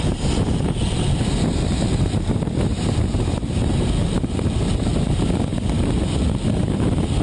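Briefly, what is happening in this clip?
Loud, steady wind buffeting a handheld GoPro HD2's microphone: the rushing air of a jumper falling down a guided descent wire from a tower.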